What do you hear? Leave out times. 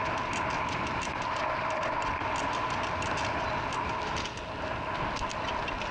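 A vehicle on the move.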